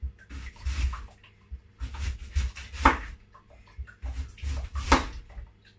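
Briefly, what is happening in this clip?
Kitchen knife cutting through a raw yam and knocking on a wooden chopping board, in several separate strokes with short pauses between.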